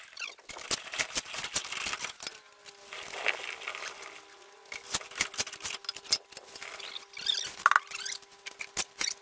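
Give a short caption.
Wet concrete being worked into a wooden column form by hand: repeated scraping and knocking of tools against the bucket and formwork.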